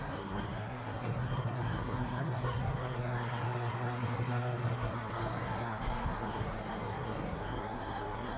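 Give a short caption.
A steady outdoor chorus of insects chirping in fast, even pulses, over a constant rushing background.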